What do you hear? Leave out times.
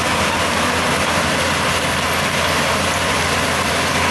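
Diesel engine of a heavy construction machine running steadily, a low drone with no sharp knocks.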